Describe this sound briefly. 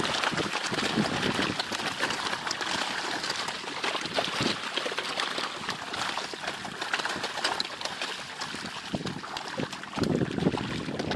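Continuous, dense splashing and churning of water as a crowded school of farmed snakehead fish thrash at the surface, feeding.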